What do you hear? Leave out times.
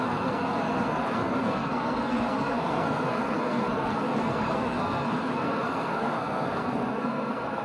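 Motorcycle, a Yamaha Jupiter MX 135, riding at a steady cruising speed: the engine runs steadily under loud, even road and wind noise.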